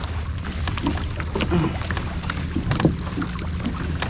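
Small waves lapping against a plastic fishing kayak's hull over a low steady rumble, with scattered small clicks and knocks.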